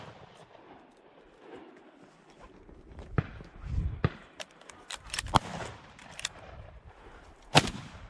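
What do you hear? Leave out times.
Shotgun shots.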